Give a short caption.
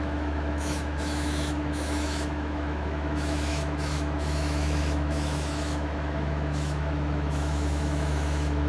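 Spray adhesive hissing out in a series of short and longer bursts, with brief pauses between them, as glue is sprayed on to re-glue the vinyl roof covering.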